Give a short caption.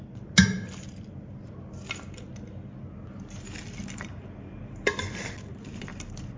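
A steel spoon clinking and scraping against a stainless steel bowl as crisp fried cauliflower pieces are tossed and scooped out. The clinks come scattered.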